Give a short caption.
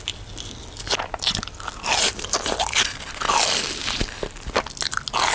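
Biting into and chewing fried cheese balls: repeated crisp crunches as the fried shell breaks, between stretches of chewing.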